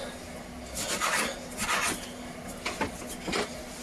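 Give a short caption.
Kitchen knife cutting cubed raw beef on a wooden chopping board: about ten irregular knocks and scrapes of the blade against the board.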